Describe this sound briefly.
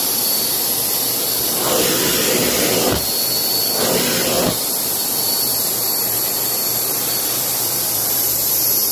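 Miele Complete C3 Powerline canister vacuum running on its max setting, a steady rush of air with a high whine.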